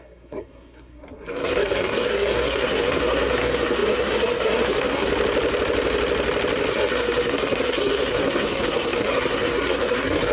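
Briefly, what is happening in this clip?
Electric domestic sewing machine stitching a straight seam through layered cotton fabric: a short run, a pause.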